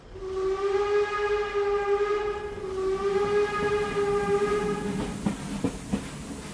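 Steam train whistle sounding two long, steady blasts, the second following a brief break about two and a half seconds in. It then gives way, about five seconds in, to the low rumble and scattered clacks of a train rolling on the rails.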